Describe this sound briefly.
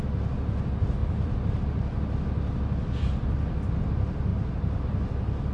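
Cummins ISL straight-six diesel of a 2005 New Flyer D40LF transit bus idling with a steady low rumble.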